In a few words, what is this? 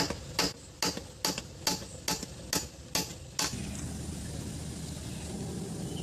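hammer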